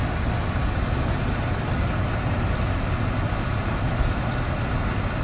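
Jeep Gladiator pickup's engine idling, a steady low rumble, with two faint high chirps over it.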